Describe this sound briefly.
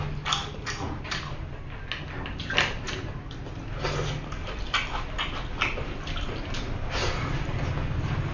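Close-up wet eating sounds: chewing with lip smacks and fingers squishing rice in coconut-milk sauce, many short sticky clicks throughout.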